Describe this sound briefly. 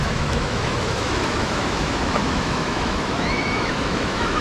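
Ocean surf washing in steadily, mixed with wind noise on the microphone.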